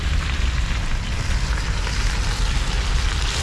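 Sliced onions sizzling steadily in hot coconut oil, just dropped into the pan on top of mustard seeds.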